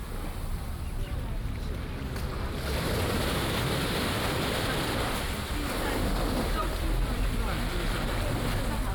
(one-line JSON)
{"title": "榕堤, Tamsui Dist., New Taipei City - Next to the coast", "date": "2016-03-14 15:55:00", "description": "Next to the coast, Tide, Tourist", "latitude": "25.17", "longitude": "121.44", "altitude": "7", "timezone": "Asia/Taipei"}